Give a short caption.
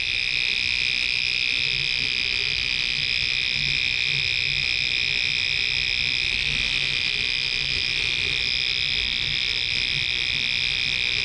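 Homemade reversing buzzer, an ordinary relay wired to interrupt itself and drive a small round speaker from a 12 V battery, giving a continuous, high-pitched harsh buzz that holds steady in pitch.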